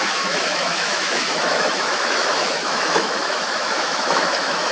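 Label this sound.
waves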